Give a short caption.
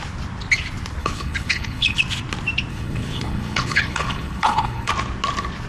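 Pickleball paddles striking a plastic pickleball in a long rally of sharp, irregular pocks, several close together at times.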